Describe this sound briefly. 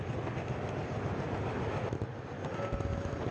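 O scale model train rolling around the track: a steady rumble and clatter of its wheels and motor on the rails.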